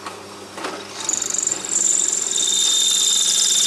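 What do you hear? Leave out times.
Bench drill press drilling steel plate.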